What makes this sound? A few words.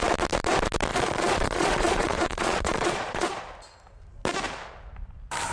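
fireworks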